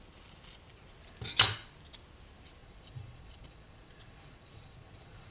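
Scissors trimming a loose piece off the edge of a small craft tile: one sharp snip about one and a half seconds in, with a few faint clicks and rustles around it.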